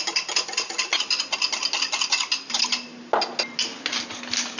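Wire whisk beating a vinaigrette in a ceramic bowl: rapid, dense clinking and scraping for about three seconds. Then one sharp knock, and a few scattered clinks.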